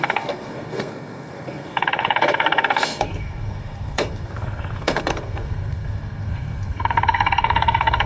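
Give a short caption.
Woodpecker drumming.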